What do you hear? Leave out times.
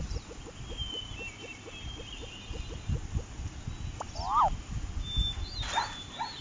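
Outdoor nature ambience of bird calls.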